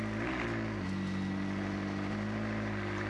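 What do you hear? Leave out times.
McLaren 600LT's twin-turbo V8 running at a steady idle just after starting.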